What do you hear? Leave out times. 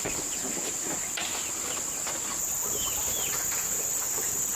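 Steady high-pitched insect shrilling in the surrounding forest, with scattered light knocks and footsteps as a wooden box is handled and carried.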